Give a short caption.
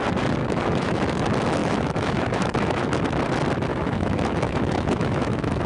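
Wind rushing over the microphone of a camera on a motorcycle moving at highway speed, with the motorcycle's running and road noise underneath. The noise is loud and steady.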